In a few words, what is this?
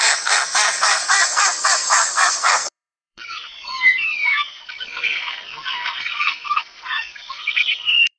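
animals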